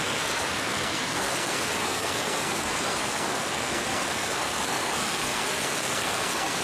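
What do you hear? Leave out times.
Strong bura, the gusty katabatic north-east wind of the Adriatic coast, blasting across the microphone: a loud, steady rush of wind noise with no letup.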